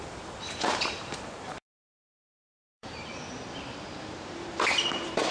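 A tennis serve: a single sharp crack of racket strings hitting the ball about a second in. After the sound drops out for about a second, a quick run of sharp knocks near the end, some with short high squeaks.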